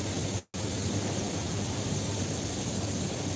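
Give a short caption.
Steady outdoor noise hiss with a faint low hum underneath.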